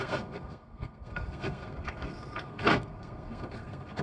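Hands rubbing and sliding along a metal roof-rack rail while it is checked for clearance over a roof fan's cover, with a sharp knock at the start, a few light clicks, and a louder scrape about three seconds in.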